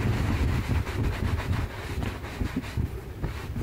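A towel rubbed vigorously over a head of hair: faint, irregular rustling with soft thumps, quieter in the second half.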